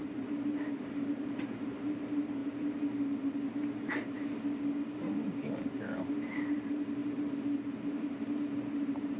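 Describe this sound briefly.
A steady mechanical hum at one constant low pitch, with a few faint short chirps and clicks over it.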